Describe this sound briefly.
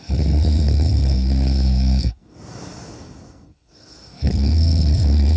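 A person snoring extremely loudly in sleep.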